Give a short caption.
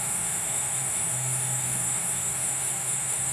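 Steady chorus of insects, a high-pitched, finely pulsing trill that runs without a break.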